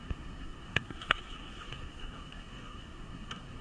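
A hooked baby tarpon splashing at the surface right against the side of a small boat, with water sloshing on the hull. A thump right at the start and two sharp clicks about a third of a second apart about a second in.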